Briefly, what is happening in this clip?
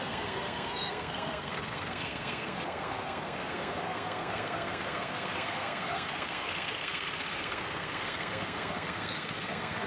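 Busy street traffic: motor vehicles running with horns tooting now and then, and people's voices mixed in.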